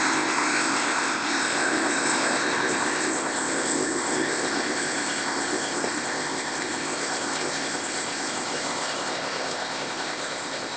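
Two-ring gas burner burning under the pot of a rakia still, a steady rushing noise with no break, easing a little near the end.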